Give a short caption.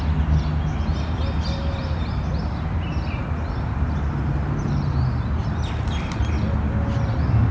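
Small birds chirping over and over.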